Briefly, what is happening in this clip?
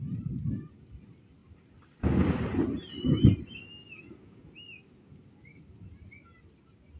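Rain falling steadily on a paved street.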